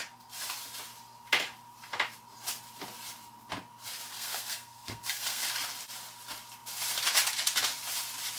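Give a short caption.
Plastic grocery bags rustling and crinkling while packaged groceries and jars are set down on a wooden table, with frequent sharp knocks and clacks.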